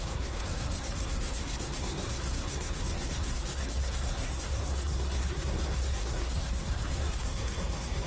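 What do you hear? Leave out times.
Graphite pencil scratching across sketchbook paper in rapid, even back-and-forth shading strokes.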